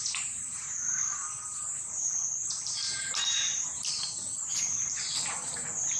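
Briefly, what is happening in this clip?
Steady high-pitched chorus of birds and insects.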